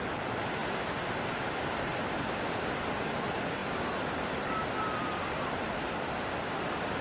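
Ocean surf breaking on a beach: a steady, even wash of waves with no single crash standing out. A faint, brief high note sounds about four and a half seconds in.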